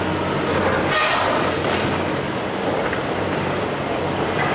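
High-reach demolition excavator running, its hydraulic crusher jaws crunching into a concrete cornice, with a louder burst of crunching about a second in.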